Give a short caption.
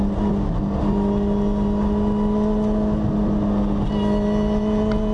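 Lotus Exige S engine heard from inside the cabin while driving.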